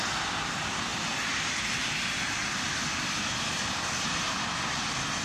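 English Electric Lightning's two Rolls-Royce Avon turbojets running as the jet taxies past: a steady, loud jet roar.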